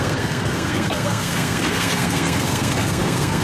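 Outdoor night-market background noise dominated by a steady low motor rumble, with a brief clatter about two seconds in and another near the end.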